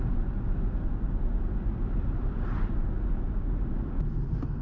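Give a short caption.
1997 Pontiac Firebird cruising at about 50 mph: a steady engine drone with road and tyre noise, and a few brief louder swells along the way.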